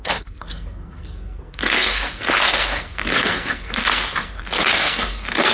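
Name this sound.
slime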